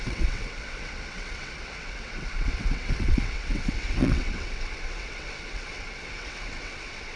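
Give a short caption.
Whitewater rushing through a concrete flume, an even, steady rush of water.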